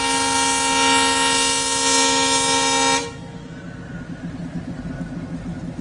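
Train air horn sounding a long, steady multi-note chord that cuts off suddenly about two and a half seconds in. A quieter, quickly pulsing low rumble follows.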